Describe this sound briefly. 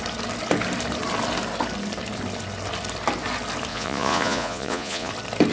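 A wooden spoon stirring a wet turnip and spinach mixture in an open pressure cooker pot, with a steady sizzle as the mixture is fried down until the oil separates. The spoon knocks against the pot now and then.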